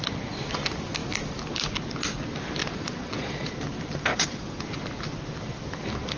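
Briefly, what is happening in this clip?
Calculator buttons being pressed.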